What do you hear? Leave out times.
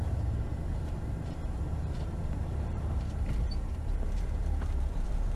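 Semi truck's diesel engine running at low speed, heard from inside the cab as a steady low rumble while the truck creeps across a parking lot.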